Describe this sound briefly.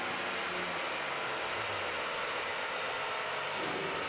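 BMW 335i's turbocharged straight-six, with stock exhaust and aftermarket downpipes, running hard at high revs on a chassis dyno.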